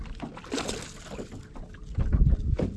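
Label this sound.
fish splash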